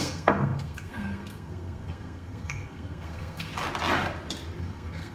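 Small eating and food-handling sounds at a table: clicks and soft squishes as boiled seafood and eggs are picked apart by hand. A sharp click comes right at the start, and about three and a half seconds in there is a short rustle of a paper towel being pulled off the roll.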